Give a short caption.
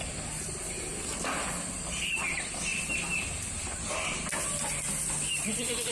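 Boer goats in a pen.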